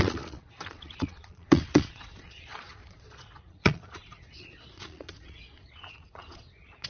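Potting soil tipped out of a plastic plant pot into a plastic tub, with a rustle of falling mix and several sharp knocks of plastic on plastic. The loudest knocks come about one and a half and three and a half seconds in.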